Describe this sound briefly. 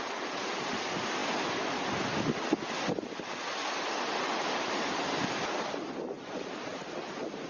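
Sea surf washing onto a sandy beach, a steady hiss of breaking and receding waves, with wind buffeting the microphone.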